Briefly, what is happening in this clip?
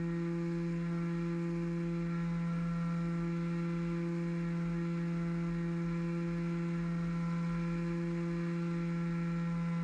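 RC model plane's motor and propeller running steadily, heard from on board.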